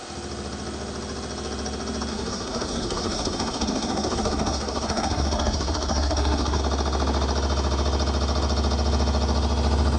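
Milling machine end mill taking a light facing cut, about two thousandths deep, across a metal faceplate that turns slowly on the stepper-driven harmonic-drive fourth axis. A steady, fast-pulsing cutting noise over a low hum starts about half a second in, grows louder over the next few seconds, and cuts off abruptly near the end.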